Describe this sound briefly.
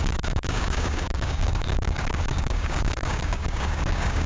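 Strong wind buffeting the microphone, a loud, steady low rumble, over waves breaking on the rocks.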